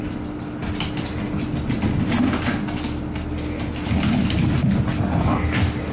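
Two dogs scrambling on a hardwood floor, their claws clicking, with short low dog vocalizations, one about two seconds in and several more in the second half.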